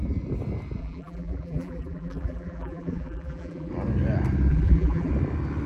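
Car engine drone from a turbocharged Acura RSX rolling slowly toward the listener, growing louder over the last two seconds.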